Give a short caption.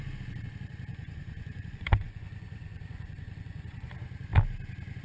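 Yamaha Drag Star 650's air-cooled V-twin engine running steadily while the motorcycle is ridden, heard from on board.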